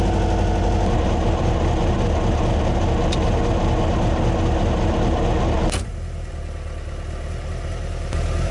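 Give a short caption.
Turbocharged air-cooled VW Beetle flat-four engine running on the road.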